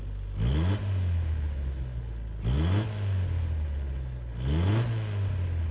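1957 Triumph TR3's 1,991cc inline-four overhead-valve engine with twin SU carburettors, idling and blipped three times about two seconds apart. Each rev rises quickly and drops back to a steady idle.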